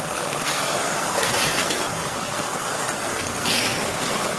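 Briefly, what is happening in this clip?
Material handler's diesel engine and hydraulics running steadily as its scrap grapple drops a load of scrap metal into a steel container.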